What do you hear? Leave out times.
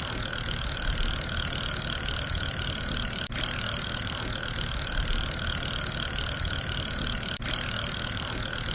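Fidget spinner whirring steadily on its ball bearing: a continuous hissing hum.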